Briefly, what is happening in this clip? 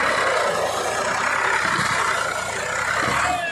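Tractor diesel engine labouring hard under a heavy trolley load in mud, the front wheels lifting. It comes in three rough high-rev surges with brief drops in revs between them.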